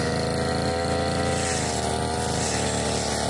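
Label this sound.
brush cutter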